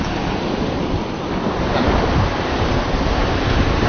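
Wind rushing over the microphone, with surf breaking on the shore.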